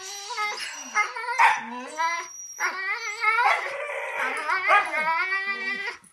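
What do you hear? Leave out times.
Siberian husky 'talking'.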